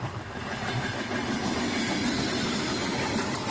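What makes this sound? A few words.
train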